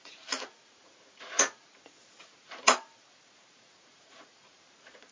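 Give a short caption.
Lotto barrels sliding off a plastic bowl into a stainless steel pot. There are a few separate clacks, one leaving the pot ringing briefly.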